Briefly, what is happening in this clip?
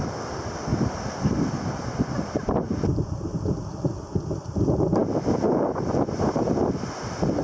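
Strong wind buffeting the microphone in gusts over the steady wash of surf breaking on a sandy beach.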